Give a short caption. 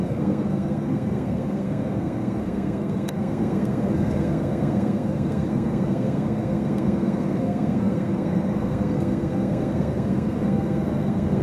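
Steady cabin noise inside an Airbus A321 taxiing on the ground: its jet engines hum at low power, with a faint high whine throughout and no change in level.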